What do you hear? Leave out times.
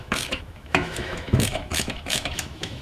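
Irregular sharp clicks, taps and clatter of metal tools and bike parts being handled during mountain bike assembly.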